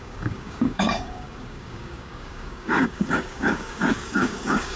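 A couple of sharp clicks from a hive tool against the wooden hive frames about half a second in. From about halfway, a bee smoker's bellows is pumped in a quick, even run of about ten puffs, roughly three a second.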